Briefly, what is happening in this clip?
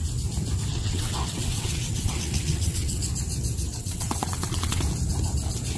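Evening insect chorus: a steady, high, finely pulsing buzz.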